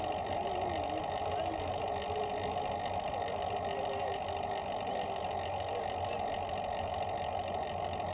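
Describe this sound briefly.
Steady wind and rolling noise on an action camera's microphone while cycling at about 12 mph on a paved path.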